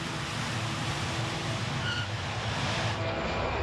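Jet airliner engines at takeoff power: a steady, wide rush of noise. The highest hiss falls away about three seconds in.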